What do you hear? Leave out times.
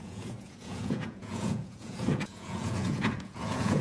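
A Chinese cleaver cutting through raw pork belly and knocking on a wooden chopping block, dicing it into small cubes. The strokes begin sparse and quiet.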